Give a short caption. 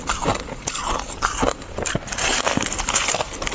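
Freezer frost crunching close to the microphone as it is chewed and crushed, a dense, unbroken crackle of breaking ice crystals.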